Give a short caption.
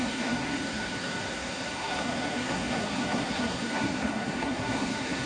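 W28K-89 pipe bending machine and its hydraulic power unit running through a bend with an open die.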